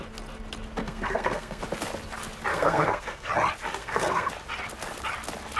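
Police dog growling and grunting in short, rough bursts, loudest about three to four seconds in, as it strains to shift a heavy tyre.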